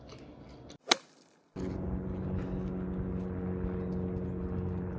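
A single sharp swish about a second in, then from about two seconds a steady drone of an airplane flying overhead, with several steady low tones.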